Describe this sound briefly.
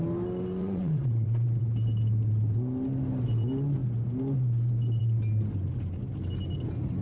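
Volkswagen Golf GTI's four-cylinder engine heard from inside the cabin, revving up and dropping back again and again as the car is driven through bends and gear changes on a snowy road.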